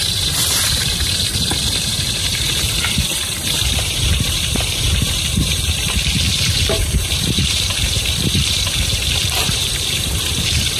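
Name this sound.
frying, water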